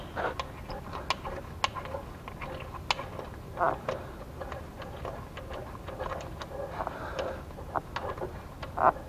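Light, irregular metallic clicks and taps of hand tools on the crankshaft pulley bolt as it is unscrewed, with a few brief louder knocks.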